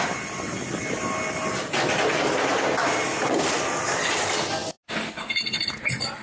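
Factory hall noise during a crane lift. After a sudden cut, a run of sharp metallic clinks comes from steel hoisting rings and shackles being handled.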